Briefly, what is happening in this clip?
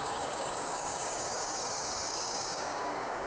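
Bird calls over a steady outdoor hiss.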